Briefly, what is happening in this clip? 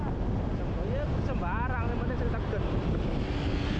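Wind rushing over the microphone of a moving motorcycle, mixed with engine and road noise.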